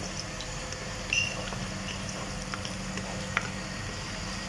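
Sliced onions frying in ghee in a nonstick wok: a steady low sizzle, with a few light ticks and scrapes of the spatula against the pan. The onions are being fried to light brown.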